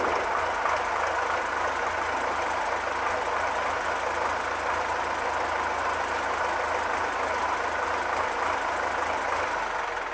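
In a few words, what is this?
tractor engine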